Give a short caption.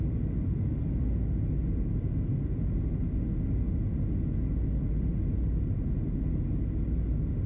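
Airliner cabin noise during the approach: a steady low rumble of engines and airflow, with a faint steady whine above it.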